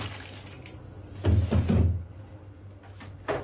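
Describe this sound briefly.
Food packets and the refrigerator's plastic shelves and compartment clunking and knocking as groceries are put away.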